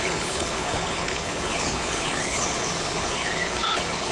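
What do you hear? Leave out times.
Mobile phone keypad tones as a number is dialled.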